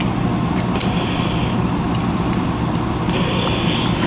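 Handling noise from a plastic Action Fleet X-Wing toy as its landing gear is worked: one sharp plastic click about a second in, a few lighter clicks and brief rubbing, over a steady low hum.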